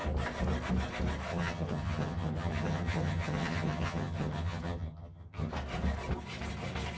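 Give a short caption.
Steel hand file on a guided file jig rasping back and forth across a steel knife blade in quick repeated strokes, cutting the edge bevel.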